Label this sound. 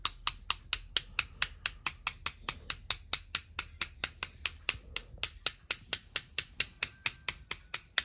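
paintbrush tapping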